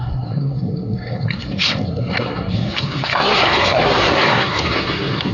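A large hooked patin (Pangasius catfish) thrashing in shallow water, splashing loudly for a second or so starting about three seconds in, after a couple of short sharp splashes.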